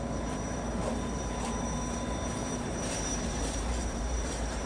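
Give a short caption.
Metra bilevel coaches rolling past with wheel noise.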